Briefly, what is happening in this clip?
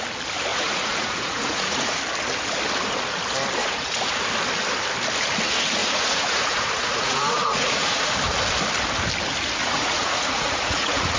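Mallard ducks giving a few short quacks over a steady outdoor hiss.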